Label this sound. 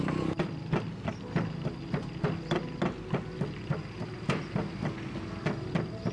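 mortar and pestle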